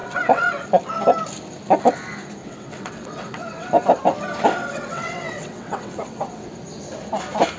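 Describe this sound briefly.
Aseel chickens calling: a series of short, sharp clucks in clusters, with drawn-out crowing calls from roosters among them.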